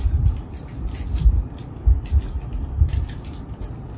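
Soft handling sounds of a rubber tourniquet being tied on an arm and a syringe pack being handled: faint rustling with irregular low thumps, the loudest about one and a half seconds in.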